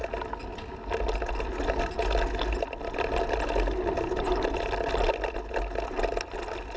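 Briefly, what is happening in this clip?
Mountain bike riding fast down a dirt trail, heard from a camera on the bike or rider: continuous rattling and knocking of the bike over bumps and roots, tyres on dirt, and wind buffeting the microphone.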